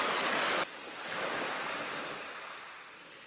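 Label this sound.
sea waves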